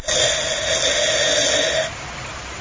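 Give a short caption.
A sharp click.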